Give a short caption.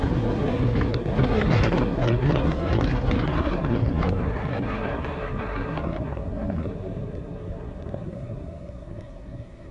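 Wind buffeting the microphone of a camera riding on a road bike at speed, with road rumble and scattered rattling clicks from bumps in the pavement.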